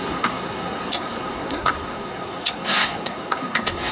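Hand pump working on a bicycle tyre's valve: sharp clicks, at first about one every 0.7 s and then quicker near the end, and a short hiss of air about three seconds in. The tyre is already hard.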